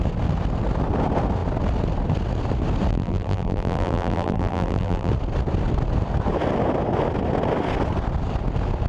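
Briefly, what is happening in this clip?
Wind rushing over a motorcycle-mounted camera's microphone at highway speed, a steady loud roar that buries the bike's engine.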